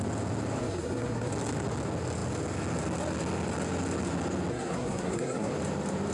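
Interior noise of a Neoplan AN460 articulated bus under way: a steady engine drone with road noise.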